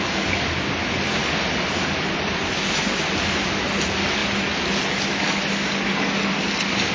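Steady rushing water noise of an indoor swimming pool, with a swimmer's freestyle splashing close by and a low steady hum.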